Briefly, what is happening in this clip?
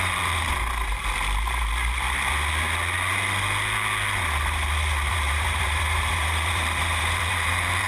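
Van Diemen Formula Renault racing car's engine heard from the cockpit.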